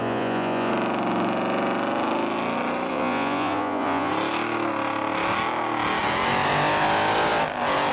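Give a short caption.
Chevrolet Silverado pickup doing a burnout: the engine revs hard with its pitch rising and falling, over the hiss and squeal of spinning tyres.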